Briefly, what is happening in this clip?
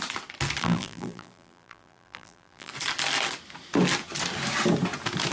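Clear plastic bags around 3D printer filament spools crinkling as the spools are handled and turned over, in long rustling stretches with three short pauses.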